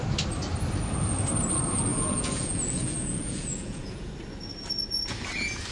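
City tram rolling into a stop: a steady rumble of wheels on the rails with a thin high squeal as it slows. Near the end a couple of short high beeps sound as the doors open.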